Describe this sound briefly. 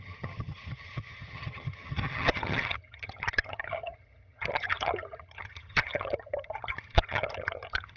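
Water rushing and splashing against a GoPro camera at the water's surface, heard muffled through its housing.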